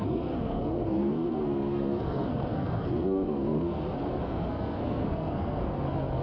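Yamaha YZ450F's single-cylinder four-stroke engine revving up and down several times under throttle over a rushing hiss, then settling into a lower, steadier note about six seconds in.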